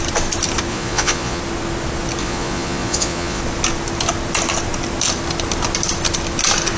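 Typing on a computer keyboard: irregular single keystroke clicks and short runs of them, with a faint steady hum beneath.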